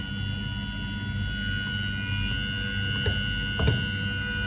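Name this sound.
electric motor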